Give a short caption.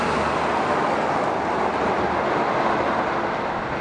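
Heavy diesel road-train engines.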